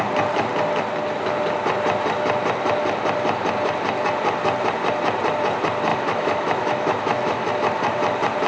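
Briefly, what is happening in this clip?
Milling machine spindle turning a single-point fly cutter through a brass worm wheel blank, cutting a tooth: a fast, even clatter from the cutter's interrupted cut over the steady hum of the spindle drive.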